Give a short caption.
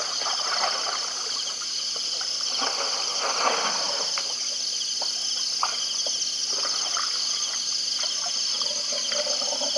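Steady night-time insect chorus, a high shrill trilling that wavers slightly, over an irregular lower hiss.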